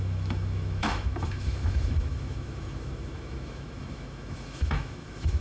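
Small clicks and knocks of screws and a screwdriver being handled on a laptop's plastic palmrest during reassembly, with one sharp click about half a second in and a couple of dull knocks near the end. A low steady hum sits underneath and slowly fades.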